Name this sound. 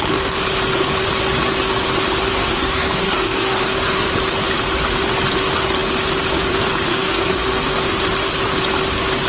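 background noise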